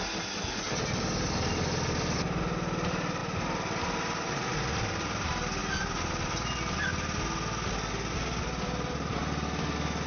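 John Deere riding lawn tractor engine cranking on the starter and catching about a second in, then running steadily as the tractor drives off.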